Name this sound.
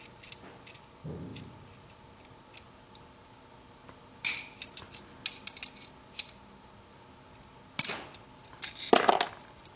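hand tools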